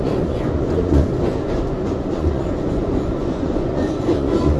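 R142A subway car running on the track, heard from inside the car: a steady rumble of wheels and running gear with occasional knocks from the rails, the sharpest about a second in.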